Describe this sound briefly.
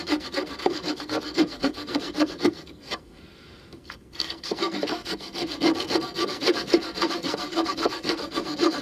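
The saw blade of a Victorinox RangerGrip 130 mm pocket knife cutting through a wooden pole with quick back-and-forth strokes.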